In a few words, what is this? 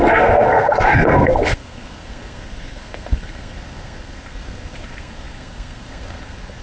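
water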